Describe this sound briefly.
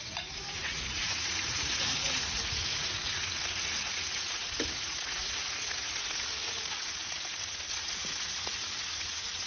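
Sliced raw beef sizzling in a hot wok with garlic.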